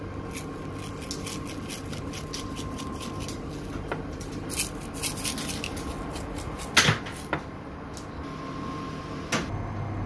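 Coloured sprinkles shaken out over glazed fried dough rings: a run of light, irregular ticks and rattles for several seconds, then a few sharper clicks, over a faint steady hum.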